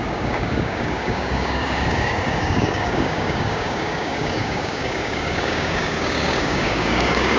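Steady low outdoor rumble of background noise with no distinct event, growing slightly louder near the end.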